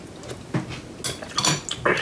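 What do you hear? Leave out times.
Close-up eating sounds: a person chewing and gnawing meat off a bone from a bowl of beef noodle soup, with scattered wet mouth clicks and smacks.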